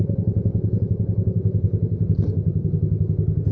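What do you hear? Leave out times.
Yamaha Factor 150's single-cylinder four-stroke engine running at a steady idle.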